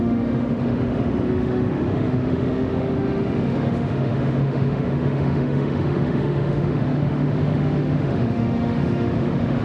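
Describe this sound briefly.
Car engine and road noise heard from inside the cabin as the car is driven hard.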